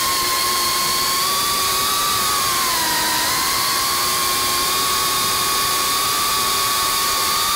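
FPV quadcopter's electric motors whining with a hiss of rushing air. The whine dips in pitch about two and a half seconds in, then rises again as the throttle comes back up.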